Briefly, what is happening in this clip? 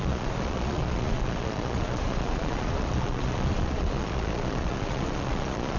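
Shallow mountain stream flowing over stones and a small riffle: a steady, even rush of water.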